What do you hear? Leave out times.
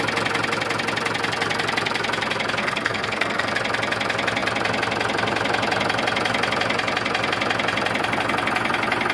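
Diesel engine of a 1977 SAME Saturno 80 4WD tractor idling steadily, with an even, fast knocking beat.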